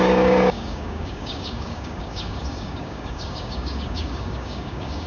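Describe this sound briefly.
Small boat's outboard motor running, its pitch slowly rising as the boat pulls away from the landing.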